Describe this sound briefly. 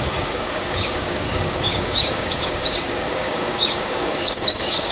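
Small birds chirping: short high calls scattered throughout.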